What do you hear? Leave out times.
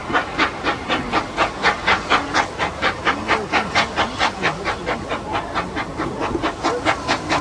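Saddle-tank steam locomotive working along the line.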